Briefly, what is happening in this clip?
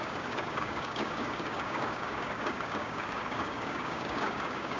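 Steady rain: an even hiss with scattered small drop ticks.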